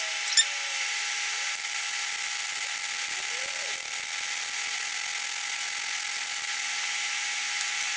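Forced-air workshop space heater running: a steady whir and hiss with a faint hum, after a few light clicks at the start.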